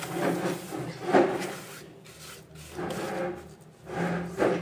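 Hands pressing and patting damp potting soil in a plastic plant pot: irregular scuffing and rubbing with a few sharper knocks, the loudest about one and a half seconds in and another near the end.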